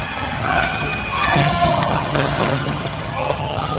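Several people talking at once in a large gym hall, with a single low thud about one and a half seconds in.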